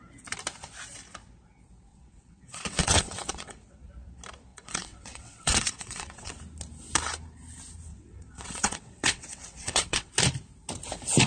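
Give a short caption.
Plastic DVD cases being picked up and handled: irregular sharp clacks and rustling.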